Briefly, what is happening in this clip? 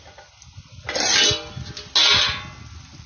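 Chicken sizzling as it fries in a pan, a faint steady sizzle.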